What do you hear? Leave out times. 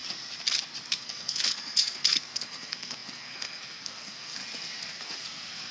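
Hoofbeats of a young Paint filly cantering on soft sandy dirt.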